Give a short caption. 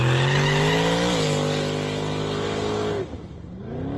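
Turbocharged V8 in a small-tire drag pickup held at steady high revs.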